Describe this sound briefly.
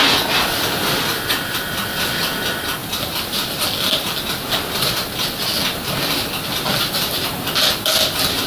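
Rustling and scraping of Styrofoam pieces being glued and pressed down by hand on a workbench.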